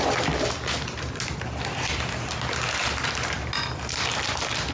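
A plastic wrapper crinkling as it is handled, with soft scraping of a spoon stirring thick brownie batter in a plastic bowl. A sharp knock sounds just before the end.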